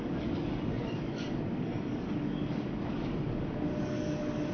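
Electric suspended monorail car of the Düsseldorf Airport SkyTrain running along its elevated track, heard from inside the cabin: a steady rumble and hum, with a hiss that grows louder about three and a half seconds in.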